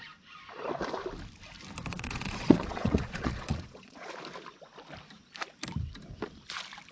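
Splashing and knocking around a kayak as a hooked largemouth-type bass is fought in close beside the hull, an irregular run of sloshes, clicks and knocks with one sharp knock about two and a half seconds in.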